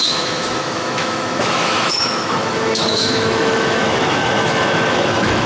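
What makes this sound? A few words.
factory machinery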